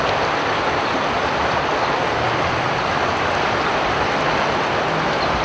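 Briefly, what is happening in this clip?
River water rushing over shallow, broken riffles.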